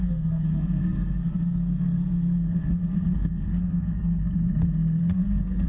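Polaris RZR 900 side-by-side's parallel-twin engine running steadily under way, its pitch wavering only slightly. From about four and a half seconds in, a run of sharp knocks sounds over the engine.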